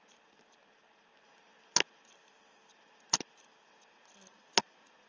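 Three sharp computer mouse clicks, about a second and a half apart, over faint room tone.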